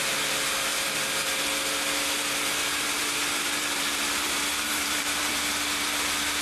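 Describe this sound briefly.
Electric blower fans of Halloween yard inflatables running steadily with a whooshing air noise and a faint hum, as the inflatables fill with air.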